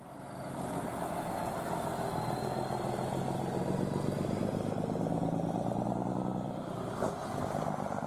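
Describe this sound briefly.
Heavy lorries with open exhaust pipes driving past one after another, their diesel engines loud as they pull away.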